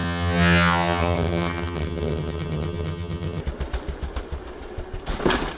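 Trials motorcycle's single-cylinder engine blipped in a quick rev that falls away about half a second in, then running on at a low, pulsing idle. One sharp knock near the end.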